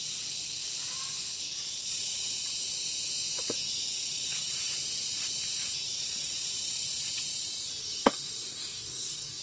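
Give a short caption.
Insects chirring steadily in a high, continuous chorus.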